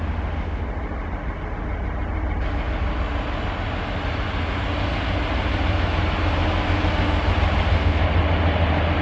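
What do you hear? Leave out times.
FS D445 diesel locomotive hauling freight wagons, its engine giving a deep, steady rumble over the noise of the train on the rails.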